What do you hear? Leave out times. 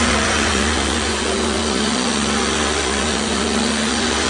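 1975 Hoover Celebrity II canister vacuum running with its power nozzle on carpet.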